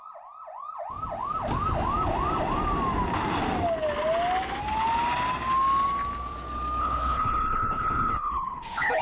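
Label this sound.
siren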